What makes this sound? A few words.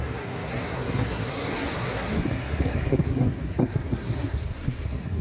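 ocean waves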